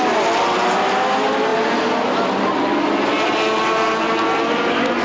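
Several racing car engines running at high revs at once, their pitches rising and falling as the cars go by.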